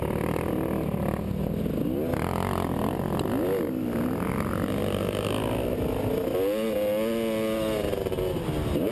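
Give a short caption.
Motocross bike's engine revving up and falling back again and again as the rider accelerates, shifts and brakes around a dirt track, heard from on the bike.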